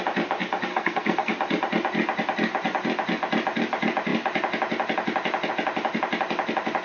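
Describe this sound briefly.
Steady buzzing drone from the speaker of an old Zenith colour TV, with a fast, even pulse and unchanging pitch.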